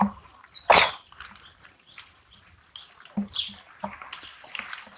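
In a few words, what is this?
leaf rustle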